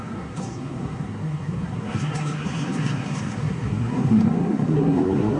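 A motor vehicle's engine running as a steady low rumble, rising in pitch over the last couple of seconds.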